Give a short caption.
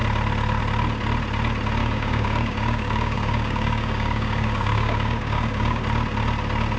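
Loadall telehandler's diesel engine running steadily at low revs, with a steady higher whine over its hum.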